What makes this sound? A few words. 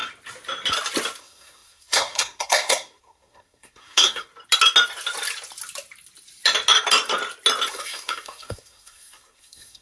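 clattering objects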